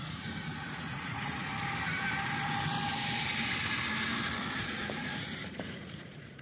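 Battery-powered toy train running past on plastic track: its small motor whirring and its wheels clattering over the track joints, growing louder as it comes close, then falling away about five and a half seconds in and fading out.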